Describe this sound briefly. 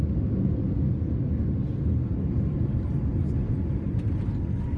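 Boeing 787-9 airliner's landing roll heard from inside the cabin: a loud, steady rumble of the aircraft running down the runway.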